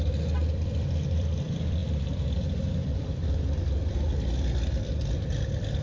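Chevrolet Camaros driving slowly past at low revs, their exhausts giving a steady deep rumble.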